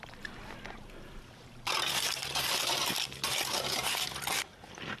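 Stones and gravel crunching and scraping as a hand tool digs into a rocky beach for clams. The dense crunching starts about two seconds in and cuts off abruptly near the end.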